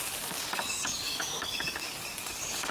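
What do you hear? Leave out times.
Forest ambience with many small birds chirping in short repeated high notes and a few brief falling calls, with scattered sharp clicks and rustles.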